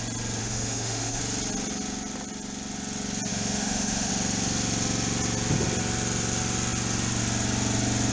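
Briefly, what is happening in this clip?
A small engine running steadily.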